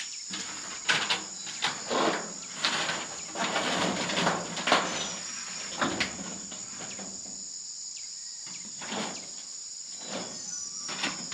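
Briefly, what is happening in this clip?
A steady, high-pitched chirring of insects runs throughout. Over it come scattered knocks, clatters and short scraping noises, clustered in two busy stretches.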